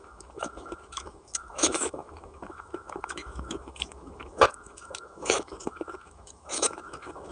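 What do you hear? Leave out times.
Close-up mouth sounds of a person chewing soft ripe papaya: wet smacks and clicks in quick, irregular runs.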